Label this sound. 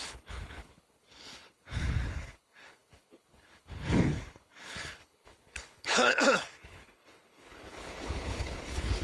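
human breath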